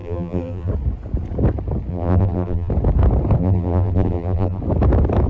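Strong wind buffeting the microphone: a loud, gusting low rumble that grows louder about halfway through.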